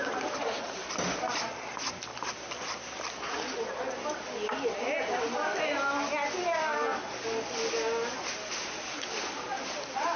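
Indistinct speech, with scattered light clicks and one louder knock about one and a half seconds in.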